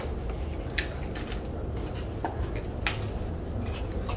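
Small plastic items being handled: a brief rustle, then a few light, sharp clicks spaced about a second apart.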